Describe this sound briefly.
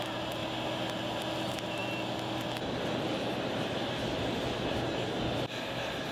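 Electric blower running steadily, forcing air through a charcoal forge fire to heat a crucible of aluminum scrap to melting: a loud, even rush of air with a faint hum.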